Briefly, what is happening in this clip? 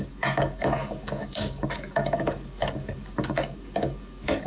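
Irregular sharp plastic clicks and knocks as the white plastic locking button of a Bugaboo Cameleon 3 front wheel is forced with pliers along its black plastic rail to work it off.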